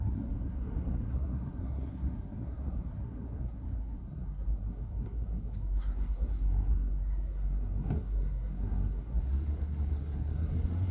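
Low, steady rumble of a car's engine and tyres heard from inside the cabin while driving slowly in town traffic, growing a little louder in the second half.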